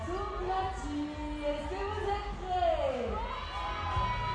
Soundscapes > Urban
250424 173154-1 FR Teen-agers enjoying funfair in Paris
Teen-agers enjoying a fairground ride at a funfair in Paris, France. (1st file) I made this recording while teen-agers were enjoying a fairground ride in a famous funfair called ‘’la Foire du Trône’’, taking place in eastern Paris (France), every year during late spring. Recorded in April 2025 with a Zoom H6essential (built-in XY microphones). Fade in/out applied in Audacity.
noise, atmosphere, roller-coaster, machine